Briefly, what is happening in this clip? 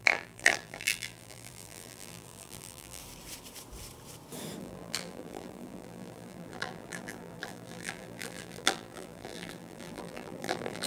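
Small metal parts clicking and tapping as a machined aluminium rocker link and its spacers are handled and fitted against a mountain-bike frame. The clicks are scattered.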